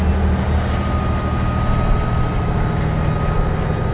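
Diesel engine of a heavy eight-wheeled military rocket-launcher truck running steadily as the truck drives, a low even hum with a thin high whine through the middle.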